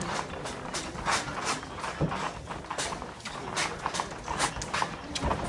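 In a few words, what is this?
breathing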